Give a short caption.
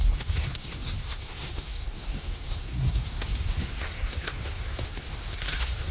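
Sheep grazing: crisp, irregular ticks of grass being torn and chewed.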